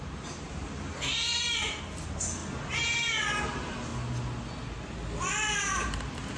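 Young cat meowing three times, short high calls about a second and a half apart.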